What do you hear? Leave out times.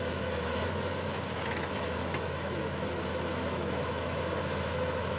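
Hydraulic excavator's diesel engine running steadily as it pulls down a house's masonry wall.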